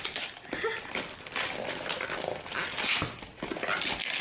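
Christmas wrapping paper being torn and crinkled off a gift box, with a louder rip about three seconds in.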